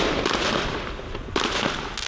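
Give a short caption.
Category 2 combination roman candle firing.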